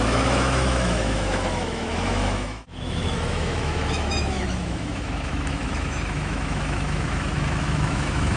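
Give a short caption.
Sonalika tractor's diesel engine running, its pitch rising and falling as the revs change.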